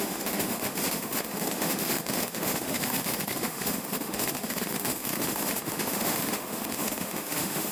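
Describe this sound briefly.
Steady rumble and wind noise of riding a bicycle along city streets, with frequent small knocks and rattles from bumps in the road surface.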